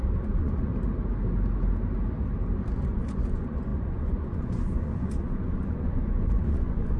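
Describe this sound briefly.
Road and engine noise inside a moving car's cabin: a steady low rumble from the tyres and drivetrain on an open suburban road.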